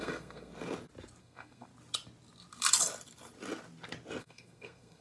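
Someone biting into and chewing Takis rolled tortilla chips, a series of separate crunches with the loudest about three seconds in.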